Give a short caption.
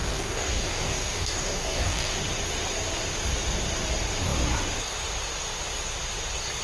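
Night insects, crickets among them, chirping steadily as a background hum.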